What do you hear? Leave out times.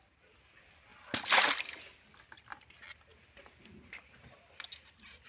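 A water balloon bursting in a tub of water.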